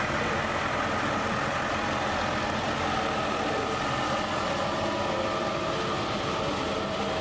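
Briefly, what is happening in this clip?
Farm tractor diesel engines running steadily as the tractors drive slowly past, one after another, one of them pulling a trailer.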